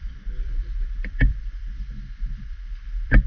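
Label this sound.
footsteps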